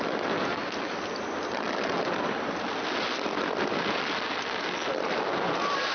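Fireworks going off in a dense, continuous barrage, many bangs and crackles running together. The barrage grows louder about four and a half seconds in.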